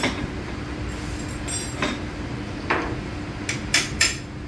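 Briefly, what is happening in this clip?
Sharp metal knocks and clinks from tools working on a Royal Enfield Classic 500 engine and frame as the engine is freed from its mounts: scattered single strikes.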